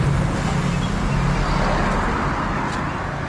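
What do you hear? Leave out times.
A vehicle passing on the road.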